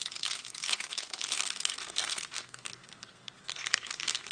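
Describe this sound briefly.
Cardboard boxes and a plastic bag being handled and opened: irregular crinkling, rustling and tearing with small taps and clicks, coming in bursts.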